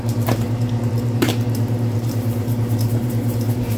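A pot of soup simmering on the stove while seasoning is shaken in: soft scattered ticks and two sharper clicks, about half a second and one and a half seconds in, over a steady low hum.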